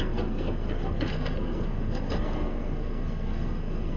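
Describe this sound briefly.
DAF truck's diesel engine running steadily at idle, with a few scattered clicks and knocks over it.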